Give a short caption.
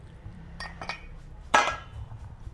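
Meat cleaver chopping a raw frog on a wooden chopping block.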